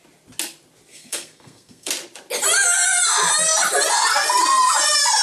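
A few sharp clicks from the Pie Face game's crank handle being turned, then, once the spring-loaded hand has hit her with whipped cream, a girl shrieks loudly for about three seconds.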